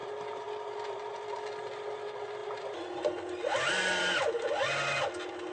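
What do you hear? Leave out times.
Janome 3160QDC sewing machine's motor running to wind a bobbin.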